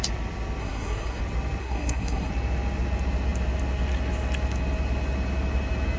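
MaxxFan roof vent fan in a pop-up camper running steadily at a middle speed setting: a constant low hum with a faint steady whine above it, and a few light ticks.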